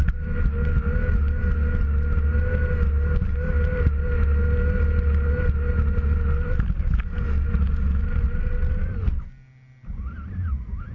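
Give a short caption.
Axial RC truck's electric motor and gears whining as it drives through snow.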